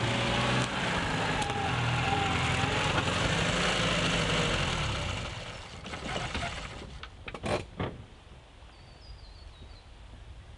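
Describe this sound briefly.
A 1991 Lada Niva's 1.6-litre four-cylinder engine running as the car drives up and stops.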